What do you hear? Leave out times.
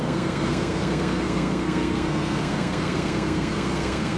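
Go-kart engines of a twin-engine ProKart running steadily.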